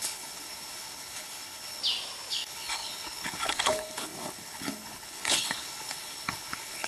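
A steady high insect whine with scattered sharp clicks and knocks over it; the loudest knock comes about four seconds in. Two short falling calls sound about two and a half seconds in.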